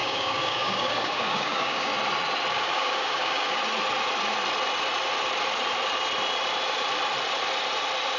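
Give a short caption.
Turboprop engine of a Cessna 195 spooling up during start.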